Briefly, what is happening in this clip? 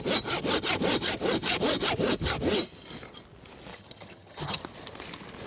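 Hand saw cutting through a thin tree trunk.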